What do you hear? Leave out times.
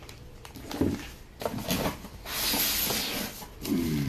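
A cardboard box being opened and its styrofoam packing slid out: irregular scraping, rubbing and knocking of cardboard and foam.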